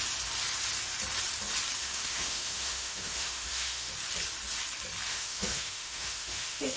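Chopped onion and ginger-garlic paste frying in hot oil in a wok, stirred with a spatula. There is a steady sizzle with occasional soft scraping strokes.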